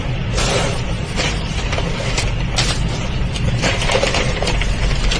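Chinese calligraphy brush stroking across paper: several short, faint swishes and soft brushing sounds, over a low steady hum.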